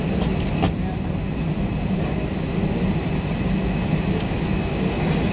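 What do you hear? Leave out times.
Steady cabin hum inside an Airbus A320neo standing on the ground.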